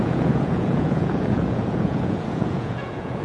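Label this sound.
wind and ship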